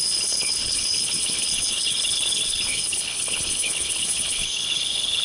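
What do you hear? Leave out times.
Night insects chirping in steady pulsed bursts.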